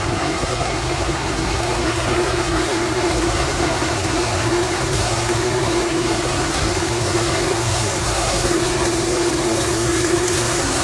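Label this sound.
freight train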